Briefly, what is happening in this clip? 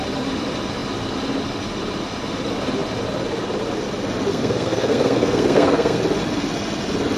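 Working watermill machinery running.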